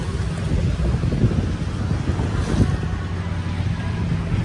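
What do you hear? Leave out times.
Wind buffeting the microphone over open sea, with choppy water against the boat and a low steady hum underneath.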